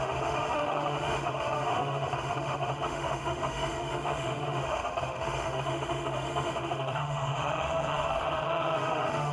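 Yuneec multirotor drone's electric motors and propellers buzzing steadily, picked up by the GoPro it carries. The pitch of the hum steps up about six and a half seconds in and again near the end as the motor speeds change.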